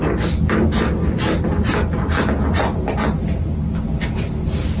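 Quick scratchy strokes of a marker drawn across a thick woven tapestry blanket, about two or three a second, thinning out after about three seconds.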